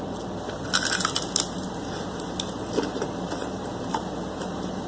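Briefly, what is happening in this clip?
Someone eating pancit canton noodles and fried chicken: chewing and biting close to the microphone, with sharp clicks of a fork against a ceramic plate.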